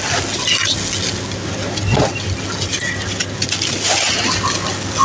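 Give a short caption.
Dry sand-cement chunks with small stones crushed and crumbled by hand: gritty crunching and crackling.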